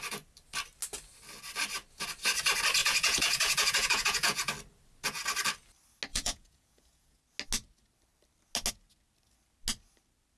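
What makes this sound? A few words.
hand saw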